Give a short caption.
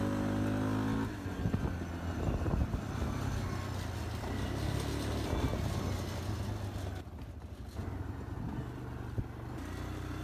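A small vehicle's engine running.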